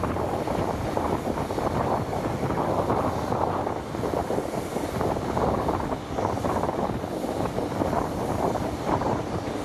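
Wind rushing over a microphone held out of the window of a High Speed Train running at speed, mixed with the train's steady rolling noise on the rails.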